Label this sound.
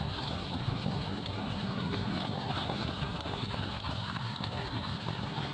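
catfish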